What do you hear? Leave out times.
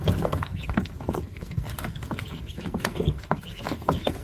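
Ducklings peeping over and over in short, overlapping calls, with scratchy rustling and pattering from the brood moving about.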